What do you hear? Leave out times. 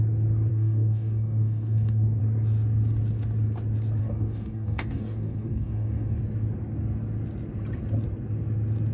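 Boat engine running steadily at idle: a continuous low drone with a few faint clicks over it.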